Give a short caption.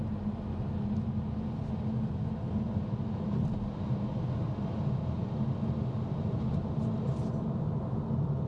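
Cabin noise of an Opel Astra e-Tourer electric car on winter tyres, heard from inside: a steady low road and tyre rumble.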